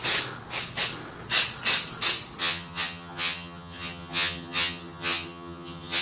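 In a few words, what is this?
spray paint can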